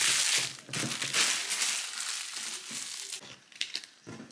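Packaging being crumpled and crinkled by hand. It is loudest for the first second, then goes on as lighter crackling handling that thins out near the end.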